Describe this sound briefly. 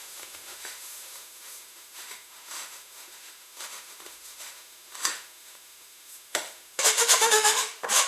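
Hobby knife scoring around a cardboard rocket body tube, making repeated short scraping cuts along the marked line until it cuts through.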